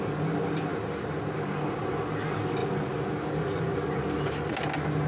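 Steady low mechanical hum of a jeweller's bench, with one sharp metallic click about three-quarters of the way through as a stone-setting tool strikes the gold pavé ring.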